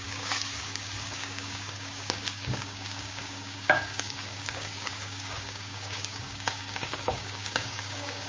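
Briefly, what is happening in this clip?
Wooden spoon stirring and stir-frying cooked rice into chicken in tomato sauce in a steel pan, with irregular scrapes and knocks against the pan over a light sizzle and a steady low hum.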